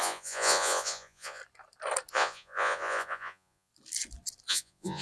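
Plastic toy trucks pushed and scraped over a gritty floor, crunching and rattling in three short bursts. A child's voice sounds briefly near the end.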